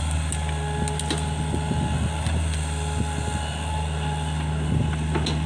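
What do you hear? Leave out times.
Hitachi mini excavator's diesel engine running steadily under working load as the machine digs, with several sharp knocks from the bucket striking the ground.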